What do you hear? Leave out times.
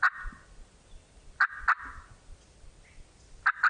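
Wild turkey gobblers gobbling.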